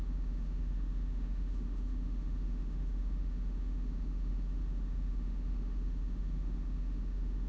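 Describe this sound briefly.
A steady low hum, even and unbroken throughout, like a running machine or background rumble.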